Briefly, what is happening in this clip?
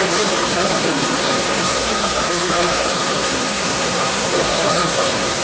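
Steady hiss of room noise with a thin, even tone running through it, and a faint distant voice, such as an audience member speaking away from the microphone.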